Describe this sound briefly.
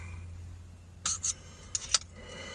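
A screwdriver working at the retaining screw inside a Makita drill's quick-release chuck: irregular metallic clicks, taps and scrapes, with a few longer rasping bursts.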